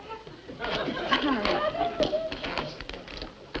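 Studio audience laughter with scattered light clicks and taps as small objects are put back into a handbag.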